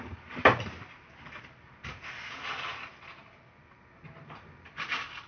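Someone rummaging out of view: a few sharp knocks and clicks, the loudest just under half a second in, a short rustle from about one and a half to two and a half seconds in, and a couple more clicks near the end.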